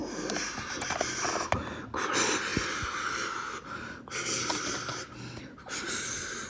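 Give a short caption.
A person's mouth-made hissing whooshes standing in for an MRI magnet quench venting its helium.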